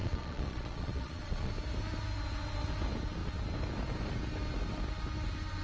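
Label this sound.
drone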